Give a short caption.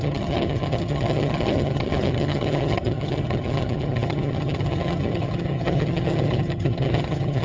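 Heavy rain and hail pelting the roof and windscreen of a Mitsubishi Lancer sedan, heard from inside the cabin as a dense, loud clatter of countless small hits.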